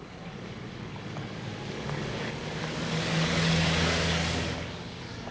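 A motor car passing by: its engine and road noise swell over a few seconds, loudest about three seconds in, then fade away.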